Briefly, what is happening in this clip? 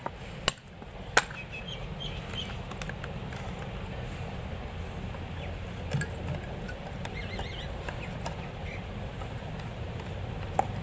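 Handling noise from reassembling a small domestic water pump motor.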